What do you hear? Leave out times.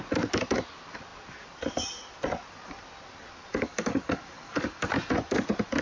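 Laptop keyboard typing in quick runs of keystrokes with short pauses between them.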